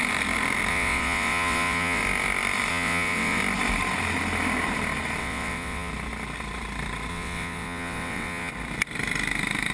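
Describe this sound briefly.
Racing kart engine running at speed, heard from the kart itself, its pitch rising and falling with the throttle.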